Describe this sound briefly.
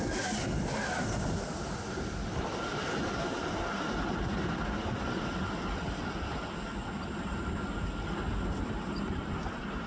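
Trenord ETR521 'Caravaggio' electric multiple unit.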